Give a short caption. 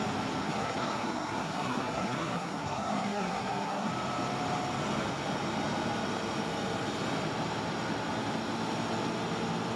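International DT466 inline-six diesel in a medium-duty dump truck idling steadily while the hydraulic hoist raises the dump box.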